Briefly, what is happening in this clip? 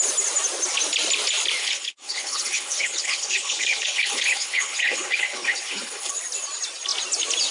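Nature ambience.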